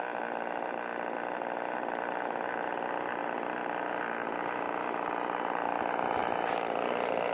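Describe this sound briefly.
Super Tigre .51 two-stroke glow engine with a Slimline Pitts-style muffler, running in a 1/6-scale Piper PA-25 Pawnee RC model as it taxis on grass.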